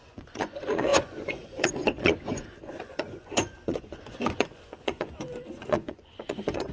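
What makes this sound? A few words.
handling noise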